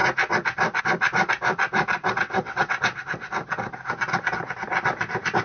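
Fingernail scratching the silver latex coating off a paper scratch card in quick, even strokes, several a second.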